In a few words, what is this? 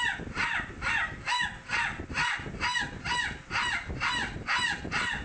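puppy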